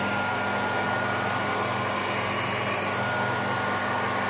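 Hand-held hair dryer running steadily, its air blowing through a kitchen colander held against curly hair as a makeshift diffuser, with a faint, high, steady whine.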